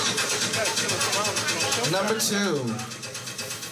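Audience voices talking over one another and calling out. The crowd noise drops off about two and a half seconds in.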